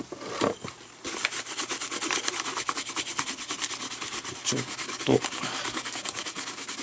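A hand rubbing fast back and forth over the leather of a newly relaced Rawlings Pro Preferred baseball glove. It makes rapid, even scratchy strokes, about nine a second, that start about a second in and stop just before the end.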